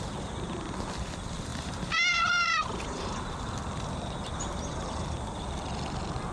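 An orange tabby cat meows once, a short call of under a second, about two seconds in.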